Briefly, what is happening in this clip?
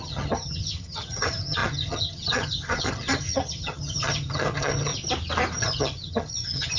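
A mongoose eating mango, its chewing giving many short wet clicks and smacks, with quick, high, repeated chirping from a bird close by.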